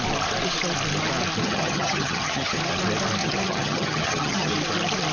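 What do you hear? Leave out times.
Steady rushing noise like running water, even and unbroken throughout.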